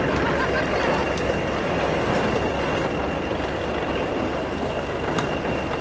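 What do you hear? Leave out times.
Old four-wheeled railway goods wagons rolling slowly along the track, a steady running noise of wheels on rail with a few sharp, irregular clicks.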